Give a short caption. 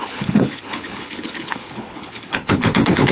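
Hammer rapidly striking the rusted, seized pin of a Toyota 4Runner's rear parking-brake bell crank, metal on metal, in quick runs of many blows with short pauses between them, knocking the pin loose.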